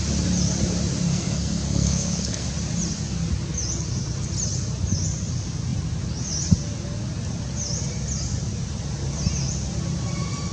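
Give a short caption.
Outdoor ambience.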